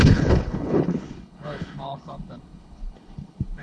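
A man's voice says one word close up, then only faint, distant voices are heard.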